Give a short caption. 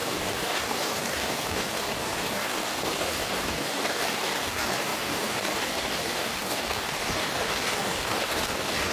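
Heavy rain falling steadily, with water streaming off a shelter roof's edge.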